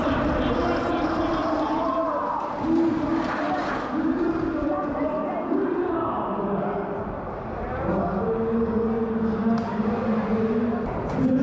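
An indistinct voice carrying through the indoor arena, likely over the public-address system, with no clear words and a steady background of hall noise.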